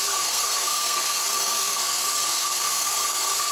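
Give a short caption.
WM1061A round-bale wrapper running, turning a rice-straw bale as stretch film wraps around it: a loud, steady mechanical whine and hiss, with a lower tone that wavers up and down as the bale turns.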